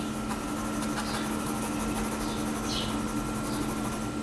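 Pencil scratching on sketch paper in a few faint, short hatching strokes as the foliage of a tree is shaded in.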